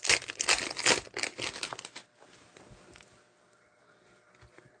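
Foil wrapper of a hockey card pack crinkling as it is handled and opened, for about two seconds, then a few faint ticks as the cards are handled.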